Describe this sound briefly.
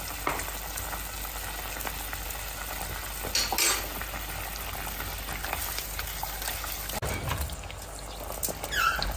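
A creamy chicken and pasta sauce sizzling in a non-stick pan.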